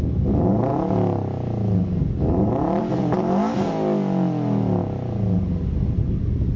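Subaru WRX STI's turbocharged flat-four engine, heard at the quad exhaust tips with the exhaust as yet unmodified and the resonator still fitted. It is revved up and back down twice from idle, the second rev lasting longer.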